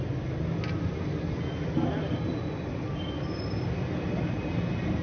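Steady low rumbling roar and hiss of a busy street-food stall where chicken pakoda is deep-frying in a large kadai of oil, with voices faintly in the background.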